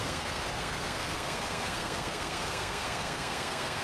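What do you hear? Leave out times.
Steady rain pouring onto a wet paved yard and patio roof during a thunderstorm.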